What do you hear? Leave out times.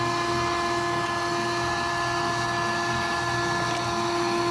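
Table-mounted router running at speed with a steady high whine while MDF pieces are fed by hand across it and shaped.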